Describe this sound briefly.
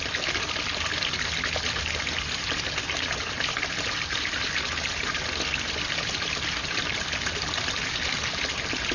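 Water trickling and pouring steadily into a backyard garden pond.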